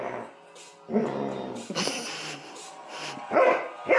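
Belgian Malinois vocalizing: a lower, drawn-out sound about a second in, then two short, loud barks about half a second apart near the end.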